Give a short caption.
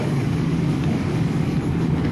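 Nankai Koya Line train running at speed, heard from inside the passenger car: steady running noise of wheels on rail with a low hum.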